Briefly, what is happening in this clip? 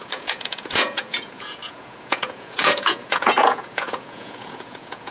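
Small diagonal cutters snipping through the pins of an old, brittle plastic octal tube socket on a circuit board, breaking it apart.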